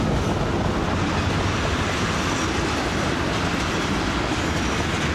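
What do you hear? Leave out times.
Freight train's covered hopper and tank cars rolling past close by: steel wheels clicking over the rail joints in a steady, loud rumble.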